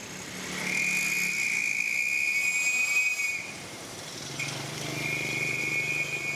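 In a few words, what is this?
exhaust whistle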